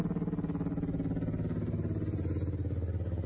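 Helicopters flying low overhead: a loud, dense rotor throb beating fast and evenly, about fifteen beats a second, over a low engine drone. The low drone swells a little past halfway, and the sound starts and cuts off abruptly.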